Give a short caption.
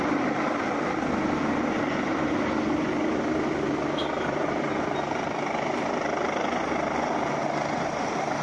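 Helicopter flying low overhead on its approach to land, its rotor blades chopping with a loud, steady beat.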